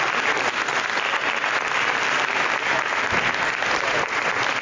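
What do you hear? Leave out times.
Audience applauding, breaking out suddenly from near silence and holding at a steady level.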